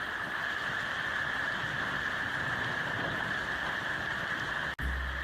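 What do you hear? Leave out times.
Heavy rain pouring onto a flooded street, a steady even hiss.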